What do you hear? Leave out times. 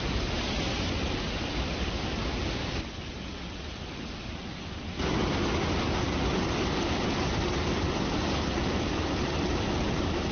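Steady rush of a nearby waterfall.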